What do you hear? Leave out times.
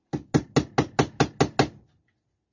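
Small hammer driving a panel pin through tin-can sheet into a wood block.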